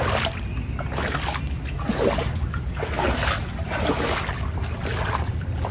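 Floodwater sloshing and splashing in irregular bursts over a steady low rumble.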